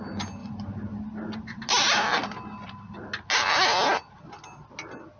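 A nylon zip tie ratcheting through its head as it is pulled tight, two short zips about a second and a half apart.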